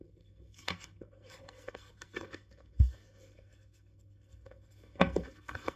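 A cardboard phone presentation box being handled and opened: light rubbing and scraping of card with scattered clicks, a dull thump about three seconds in, and a louder sharp knock a little over four and a half seconds in.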